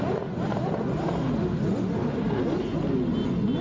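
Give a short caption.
Several motorcycle engines revved over and over, their pitch climbing and dropping in quick overlapping blips above a steady low engine sound.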